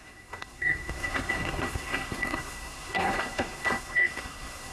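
Cordless phone handset: a short beep about a second in, then a few clicks and knocks as the handset is set down into its charging base, and a second short beep just after it seats.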